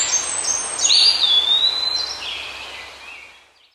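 Outdoor ambience of birds chirping over a steady background hiss, with one longer whistled call about a second in; it fades out just before the end.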